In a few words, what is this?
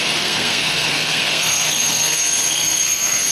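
mitre saw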